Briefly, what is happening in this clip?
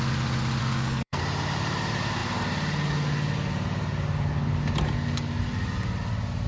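1986 Jeep Grand Wagoneer's AMC 360 V8 running at idle, a steady low drone.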